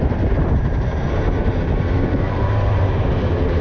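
50cc scooter engine running steadily under way, mixed with wind rushing over the microphone.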